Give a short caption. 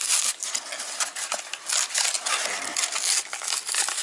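Hands working at a small cardboard packet of hobby-knife blades, trying to get it open: irregular rustling and crinkling of the packaging with many sharp crackles.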